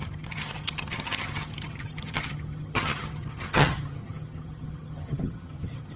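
Clear plastic bag crinkling and rustling as it is handled, with two dull thumps about three and a half and five seconds in.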